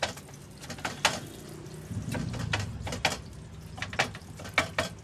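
Cleaver chopping a fried martabak telur into pieces on a cutting board: a run of about ten sharp knocks, several in quick pairs. Under them is the steady sizzle of oil in a wide frying pan.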